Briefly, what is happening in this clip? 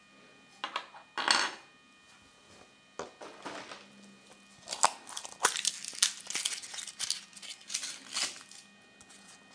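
Hands handling a Kinder Surprise capsule and its small plastic toy: scattered plastic clicks and rattles.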